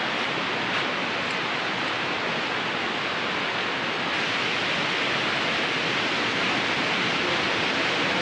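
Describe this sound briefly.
Steady rush of falling and running water from the Wallace River and the Lower Falls, growing gradually louder as the falls come nearer.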